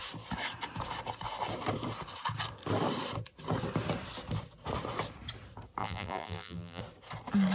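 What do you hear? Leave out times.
Paper rubbing and rustling as a glued strip of old book page is pressed and folded over the edge of a card cover.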